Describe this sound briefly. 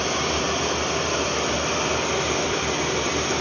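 Farm tractor diesel engines working hard under load, hauling a trolley piled with sugarcane through soft ploughed ground: a steady, loud engine noise.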